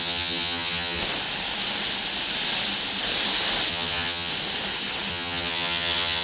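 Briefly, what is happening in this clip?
Airbrush spraying paint, a steady hiss of compressed air that cuts out briefly several times as the trigger is let off and pressed again.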